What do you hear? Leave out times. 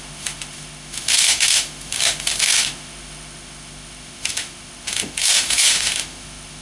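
A 3x3 Rubik's cube being turned by hand during a blindfolded solve: rapid plastic clicking of layer turns in five short bursts.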